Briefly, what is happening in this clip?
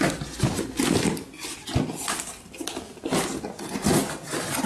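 Paper and cardboard packaging rustling and scraping as a cardboard toy box is slid out of it, with irregular sharp crackles throughout.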